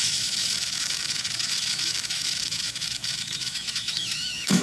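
Small double-acting slide-valve model mill engine running on mouth (lung) pressure: a steady hiss of breath escaping through the engine, with fast fine ticking as it turns. A sudden loud puff near the end as the blowing gives out.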